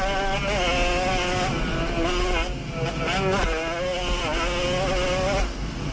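Racing Jawa 50 moped's single-cylinder two-stroke engine at high revs, its pitch wavering with the throttle and dipping briefly twice, then dropping off near the end as the throttle is closed, with wind buffeting the onboard microphone.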